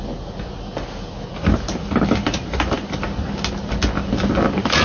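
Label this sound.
ink pad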